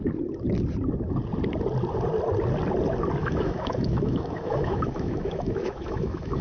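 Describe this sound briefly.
Muffled underwater noise heard through a GoPro's waterproof housing: water rushing and gurgling around the camera as it moves, with small knocks and clicks, swelling and fading unevenly.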